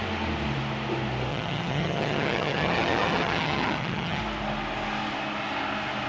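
Car engine revving as it drives up a slippery wooded trial climb, the pitch rising about one and a half seconds in and dropping back a couple of seconds later as the throttle is worked.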